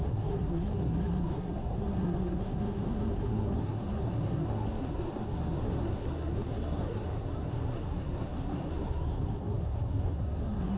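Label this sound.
motorcycle engine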